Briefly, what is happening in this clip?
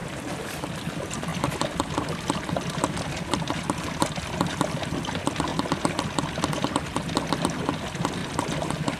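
HHO generator's gas bubbling hard through water.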